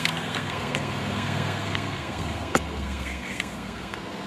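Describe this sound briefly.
A motor vehicle engine running with a steady low rumble that rises and falls, against street noise.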